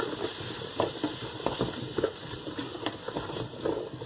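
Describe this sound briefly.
Diced vegetables sizzling in oil in a stainless steel pot while being stirred with a wooden spoon.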